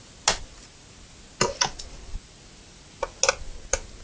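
A handful of sharp, irregular clicks and taps, the loudest about half a second in, from a screwdriver and small screws being worked on a laptop's plastic case as it is taken apart.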